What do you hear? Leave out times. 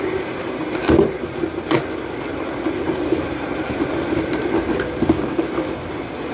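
A cardboard shipping box being handled and turned over on a table: rubbing and scraping of cardboard.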